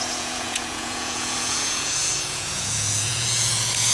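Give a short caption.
Motors and propellers of radio-controlled model airplanes flying, with a steady whine.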